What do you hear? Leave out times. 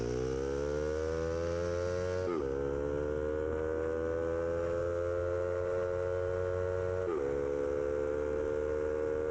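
Turbocharged dirt bike engine of a small go-kart under full throttle.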